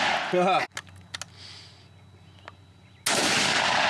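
The fading tail of a gunshot, a few faint clicks, then a single loud 12-gauge shotgun blast about three seconds in that echoes as it dies away.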